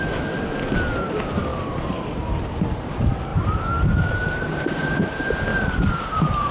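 An emergency-vehicle siren wailing: its pitch holds high, slides down over a couple of seconds, climbs back about three and a half seconds in and starts falling again near the end. Footsteps on wooden steps thump underneath from about two and a half seconds in.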